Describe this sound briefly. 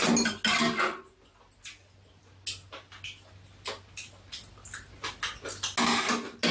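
Metal spoons and chopsticks clinking and scraping against bowls and a metal serving tray as food is eaten: scattered irregular clicks, a few with a short ring.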